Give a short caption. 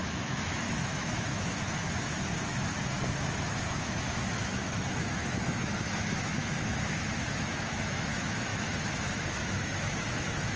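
Steady rush of floodwater churning through a river barrage's gates.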